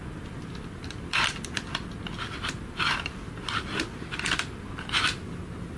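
Hard plastic parts of a Clementoni Mechanics helicopter model clicking and rattling as the model is turned in the hand, in a string of short clicks and little clusters lasting about four seconds.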